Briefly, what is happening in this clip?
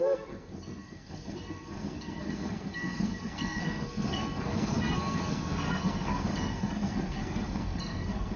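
Steam locomotive running, with a steady rumble.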